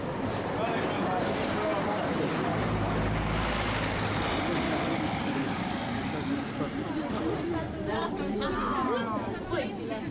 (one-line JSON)
{"title": "Str. Principala, Com. Cerasu, Prahova, Cerașu, Romania - Sunday fair", "date": "2015-10-18 13:00:00", "description": "Walking through a Sunday fair. Recording made with a Zoom h2n.", "latitude": "45.32", "longitude": "26.04", "altitude": "543", "timezone": "Europe/Bucharest"}